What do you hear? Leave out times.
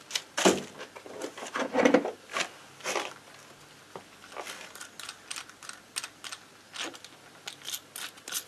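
Metal tool parts clinking and clattering as a bearing puller is got out and handled.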